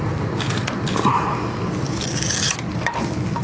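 Hose cutter crunching through a rubber push-on hose, with a few sharp clicks from the cutter's jaws, over a steady noise.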